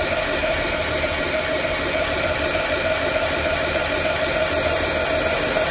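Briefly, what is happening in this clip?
Belt grinder with a 120-grit belt running steadily while a thin chef's knife blade is ground freehand against it with a light touch in the finish-grinding stage: a continuous grinding hiss over the motor and belt whir.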